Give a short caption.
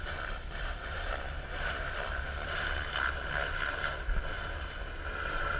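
KDS Agile 7.2 RC helicopter flying at a distance: a steady high whine from its rotor and drivetrain that swells and fades a little as it manoeuvres. Wind rumbles on the microphone throughout, with a few brief thumps from gusts.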